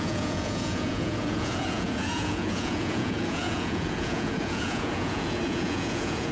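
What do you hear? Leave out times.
Double-stack intermodal freight cars of a Canadian National train rolling past close by: a steady, loud rumble of steel wheels on rail with clickety-clack over the rail joints and thin wheel squeals at times.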